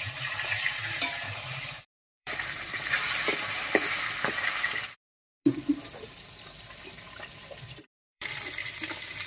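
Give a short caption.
Chitol fish pieces sizzling as they fry in hot mustard oil in an iron kadai, with a metal spatula scraping and clicking against the pan as the pieces are turned and lifted out. The sound comes in several short stretches broken by brief silent gaps.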